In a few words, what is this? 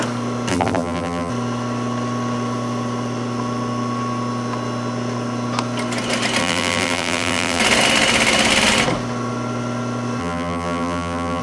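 sewing machine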